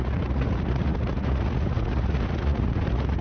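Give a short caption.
Wind buffeting a camera microphone mounted outside a moving 2012 Fiat 500 Abarth, low by the front wheel, mixed with tyre roar on asphalt: a loud, steady, deep rumble.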